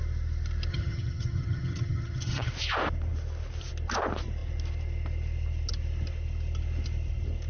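Steel tire chains on a semi-truck wheel being pulled tight and hooked by hand, the links clinking in scattered light clicks, with two short rasping sweeps about two and a half and four seconds in. A steady low rumble runs underneath.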